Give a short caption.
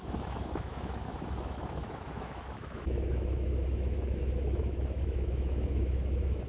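Wind buffeting the microphone over a low, steady rumble of vessel engine noise on the water.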